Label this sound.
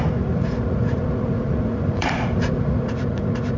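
keyboard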